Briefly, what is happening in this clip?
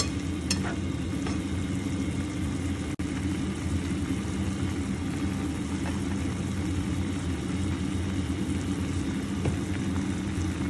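Beef stew boiling hard in a pan of broth, a steady low rumble of bubbling, with a handful of sharp clicks of a plastic spatula against the pan.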